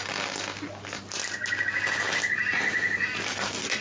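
High-voltage arc crackling and sizzling across a smart meter communications circuit board, fed by a neon sign transformer setup, as the board's components burn. About one and a half seconds in, a high pulsing whine joins the crackle for roughly two seconds.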